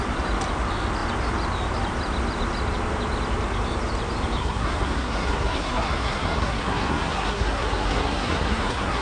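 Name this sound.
jet engine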